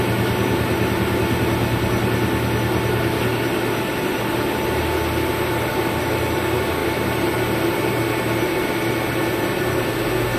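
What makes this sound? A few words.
lathe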